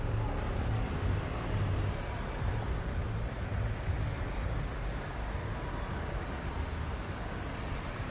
traffic
[XY: smk-h8k -> fr2le]